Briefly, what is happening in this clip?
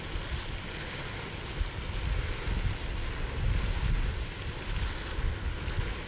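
Wind buffeting the microphone in gusts, a low rumble that swells and eases, over a steady hiss of breeze.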